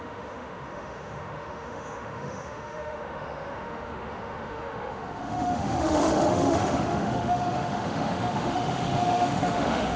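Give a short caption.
A city tram passes along street rails.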